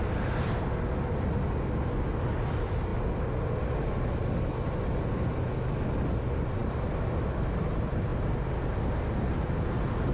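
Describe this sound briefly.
Steady, loud wind rush and road rumble from riding a bike on the road.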